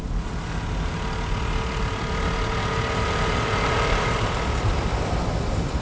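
Motor scooter running as it rides along: a steady low engine rumble with a faint whine through the middle.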